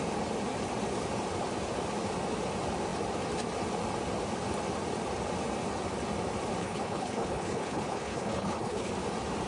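Water pouring over a low stone river weir: a steady, loud rush of falling water close by.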